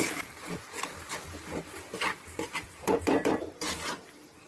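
A utensil scraping and clinking against a cooking pan as pasta is stirred in its masala. About three seconds in come three or four sharper, louder clinks close together.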